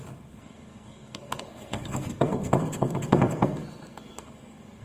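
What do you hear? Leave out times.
Handling noises from wiring a metal recessed downlight: a screwdriver working the terminal-block screws and the fitting being handled, in several short bouts of scraping and clatter.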